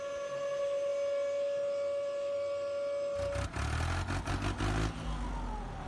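A steady whistle-like tone is held for about three seconds, then a low engine-like drone with a rhythmic pulse comes back in.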